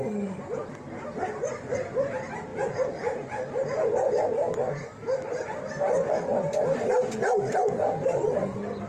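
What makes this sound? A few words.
dog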